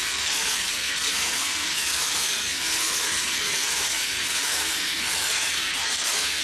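Steady hiss of water spraying from a handheld shower head onto a dog in a bath.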